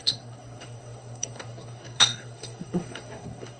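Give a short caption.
A few light clinks of a metal fork and a clear glass salad bowl being handled.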